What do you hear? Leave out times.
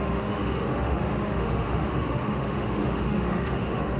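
MTR M-Train electric multiple unit running at speed through a tunnel, heard from inside the carriage: a steady rumble of wheels on rail with a faint motor hum.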